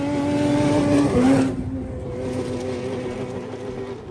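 Racing snowmobile passing at speed: its engine tone builds as it approaches, is loudest about one and a half seconds in, then drops in pitch and fades as it speeds away.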